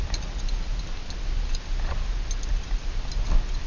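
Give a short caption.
Wind rumbling on the camera microphone, with scattered light clicks and taps of climbing gear and hands on rock.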